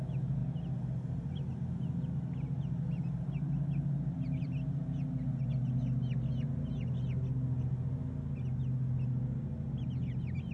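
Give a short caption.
Young backyard chickens peeping in many short, high, rising chirps, over a steady low mechanical hum that is the loudest sound throughout.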